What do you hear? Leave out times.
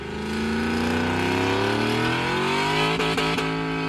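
Engine of a lowered single-cab pickup truck being revved through its side-exit exhaust.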